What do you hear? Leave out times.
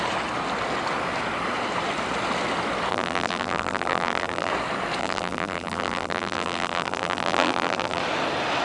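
Steady rushing of water from a passing product tanker's bow wave and wash, mixed with wind on the microphone and a faint, steady low drone from the ship.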